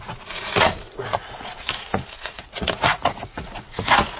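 Adhesive-backed foam thigh pad being peeled off a kayak's plastic thigh platform, the glue tearing away in uneven rips and scrapes, loudest about half a second in and near the end.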